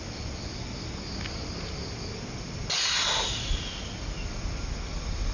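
A single sharp, loud hissing blow of breath about two and a half seconds in, dying away over about half a second, forced out during a ritual. Under it, a steady chirring of crickets.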